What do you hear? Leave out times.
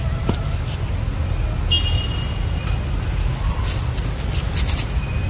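Outdoor forest ambience: a steady high insect drone over a low wind rumble on the microphone.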